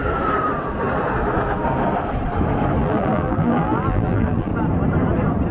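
Jet noise from a six-ship formation of Blue Impulse Kawasaki T-4 jets in flight: a steady rushing roar, with a thin whine that falls in pitch over the first second and a half.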